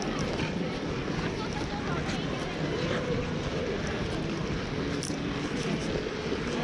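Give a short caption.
Steady low rumble of air and motion on a neck-mounted action camera while ice skating, over the echoing murmur of many voices in a busy indoor ice rink, with a few brief sharp scrapes or clicks.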